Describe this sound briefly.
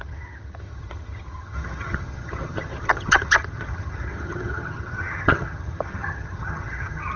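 Peafowl feeding.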